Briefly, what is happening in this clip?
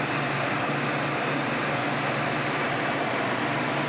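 Steady in-flight aircraft noise, engine and airflow rush heard from inside an aircraft.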